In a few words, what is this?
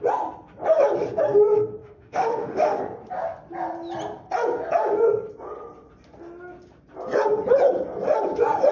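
dog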